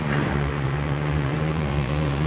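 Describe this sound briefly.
Heavy diesel truck engines idling, a steady low hum over rumbling noise.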